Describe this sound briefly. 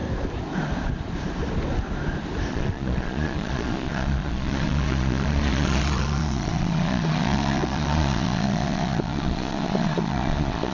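Wind buffeting a handlebar-mounted action camera's microphone while riding a bicycle.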